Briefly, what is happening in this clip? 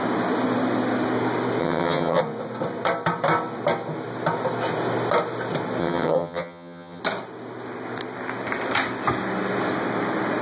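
Scattered clicks and knocks of plastic containers and household objects being moved and handled.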